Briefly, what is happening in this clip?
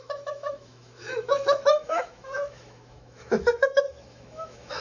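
A person laughing in short giggling bursts.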